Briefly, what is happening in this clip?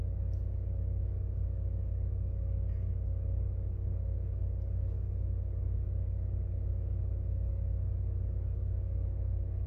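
Steady electric hum and whir of a fan on a soldering bench, with a few faint light ticks from the hand soldering.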